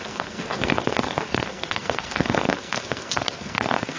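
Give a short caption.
Heavy rain falling, a dense, steady patter of drops.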